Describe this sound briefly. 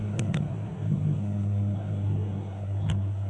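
A steady low motor drone runs throughout, with a few brief sharp clicks.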